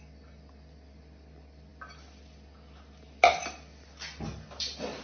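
Tableware clinking during a meal, from a stainless steel bowl and a plate handled with a fork and fingers. One sharp clink comes about three seconds in, then a few softer taps and clinks.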